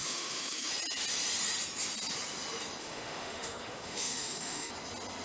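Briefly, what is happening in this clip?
Union Pacific intermodal freight train rolling past with its wheels squealing: several high-pitched squeal tones that shift, fade and return over the steady rumble of the cars.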